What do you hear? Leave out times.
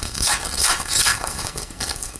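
Foil wrapper of a 2018 Donruss Baseball card pack being torn open and crinkled by hand.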